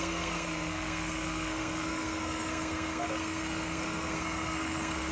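Tow truck engine running steadily at idle, a low steady hum over a constant wash of highway traffic noise.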